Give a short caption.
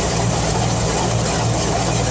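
Wheat threshing machine running steadily under load as straw is fed in, a constant engine drone with the whir of the threshing drum.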